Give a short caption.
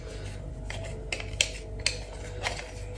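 Cocoa powder being sifted through a small sieve over a bowl: faint, irregular light clicks and taps of the sieve, over a faint steady hum.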